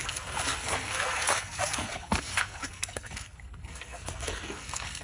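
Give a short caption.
Water splashing and sloshing in a shallow pool around a large alligator, with short sharp clicks scattered through it.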